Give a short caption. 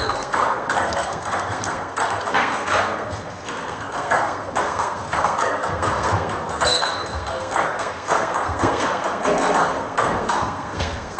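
Table tennis balls clicking off bats and tabletops in rallies on two tables at once, an irregular run of sharp knocks in a hall.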